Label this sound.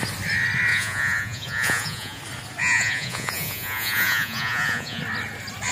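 crow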